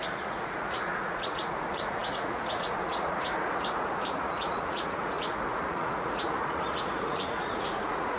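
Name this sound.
bird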